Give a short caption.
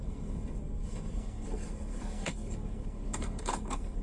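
Toyota Alphard's 2.4-litre engine idling, heard as a steady low hum in the cabin, with a few sharp clicks from the controls being handled.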